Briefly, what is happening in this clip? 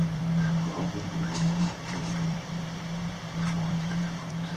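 A steady low hum runs throughout.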